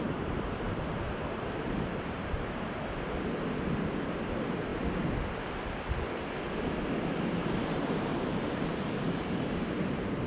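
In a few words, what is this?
ocean surf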